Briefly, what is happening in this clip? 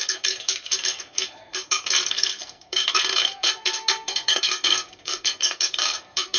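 A one-yen coin rattling inside an aluminium Coca-Cola can as the can is shaken: rapid metallic clattering with a few short pauses.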